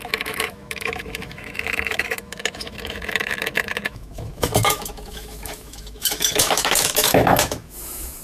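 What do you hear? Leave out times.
Metallic clicks and clinks of small screws being worked out with a screwdriver and dropped.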